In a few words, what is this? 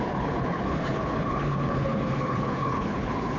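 rumble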